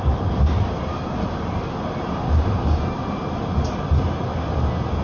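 Tram running along the track, heard from inside the car: a steady rumble, with low thumps from the wheels, mostly in pairs, a few times.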